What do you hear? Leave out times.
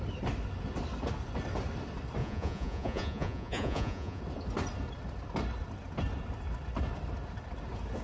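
Passenger train rolling out of a station, heard from aboard: a steady low rumble of the carriages with the wheels clacking irregularly over rail joints.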